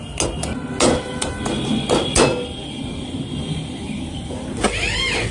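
A metal spatula knocks and scrapes against a metal kadai a few times, as a sticky filling is scraped off it. Near the end a cat meows twice.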